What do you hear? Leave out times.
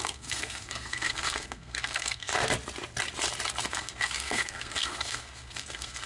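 Plastic poly bubble mailer being torn open by hand, its plastic shell and bubble-wrap lining crinkling and rustling. Several sharp ripping sounds stand out.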